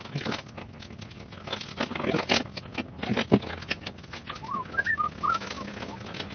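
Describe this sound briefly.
Handling noise from a boat's folding canvas top and its metal frame: rustling canvas with irregular clicks and knocks.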